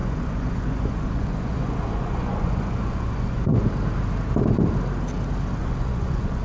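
Aerial firework shells bursting: one loud bang, then about a second later two or three quick bangs, over a steady low rumble.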